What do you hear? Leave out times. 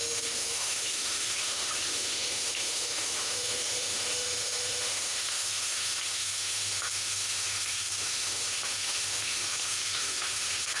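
Chicken pieces sizzling steadily in hot oil and butter in a frying pan, browning to a golden colour, with a few light clicks.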